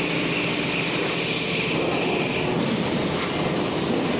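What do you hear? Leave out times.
Running sheet-steel production line: a steady mix of machine hum and metal clatter.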